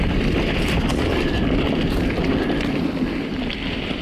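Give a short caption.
Mountain bike riding fast down a rough dirt trail: tyres running over dirt, leaves and rock, with steady rattling and sharp knocks from the bike over bumps.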